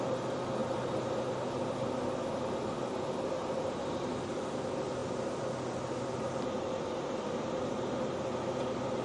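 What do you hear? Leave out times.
Steady drone of a passenger plane's engines and airflow heard inside the cabin in cruise flight, a constant hum with a few steady held tones and no change in level.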